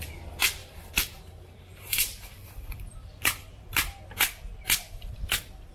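Dry twigs snapping for the wood fire: about eight sharp, separate cracks at uneven intervals, the loudest right at the start.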